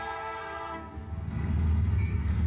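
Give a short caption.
Freight train locomotive's air horn sounding a chord in about five long blasts as it approaches a grade crossing.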